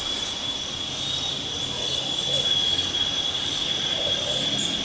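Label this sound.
insect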